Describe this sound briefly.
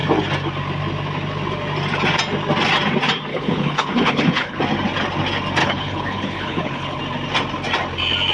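JCB backhoe loader's diesel engine running steadily while its front loader bucket pushes soil and broken stone, with repeated clanks and knocks through the run.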